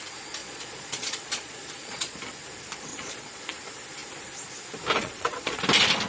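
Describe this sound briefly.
Bamboo slats being lashed to a bamboo frame: scattered clicks, knocks and short rasps of bamboo and binding line being pulled tight.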